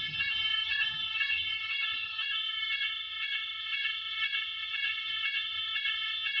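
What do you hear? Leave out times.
Fire alarm sounders of a type 4 alarm system (Son'Écla panel and Roshni sounders) sounding the evacuation signal: a loud, high, rapidly pulsing multi-tone alarm that runs without a break.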